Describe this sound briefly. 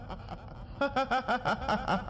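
A kuntilanak ghost's high-pitched 'hihihi' cackling laugh, in the voice of a woman.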